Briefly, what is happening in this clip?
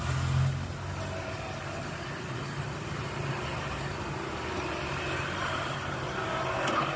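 Universal door lock actuator in a Hyundai Avega's rear door clicking as it is cycled between lock and unlock during a test of its temporary wiring.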